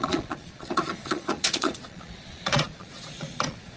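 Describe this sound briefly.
Plastic fuel filler cap on a 1999 Dodge van being twisted off the filler neck by hand: a run of irregular clicks and scrapes.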